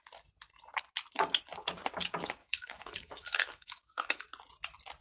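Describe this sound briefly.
Close chewing and wet mouth noises of people eating chicken pulao by hand.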